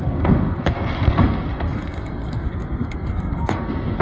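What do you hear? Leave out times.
Aerial fireworks shells bursting in quick succession.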